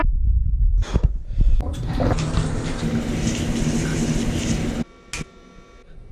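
Water rushing and splashing in a bathtub, cutting off suddenly about four and a half seconds in; quieter knocks and rustling follow. A short pitched tone sounds at the very start.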